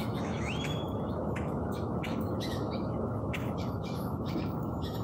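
Birds calling: a series of sharp clicks and a rising whistle about half a second in, over a steady low background rumble.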